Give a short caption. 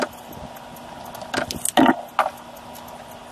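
Metal shelf brackets and screws being handled and fitted against a wooden barn door: scattered clicks, knocks, scrapes and short metallic rattles, with a faint steady hum underneath.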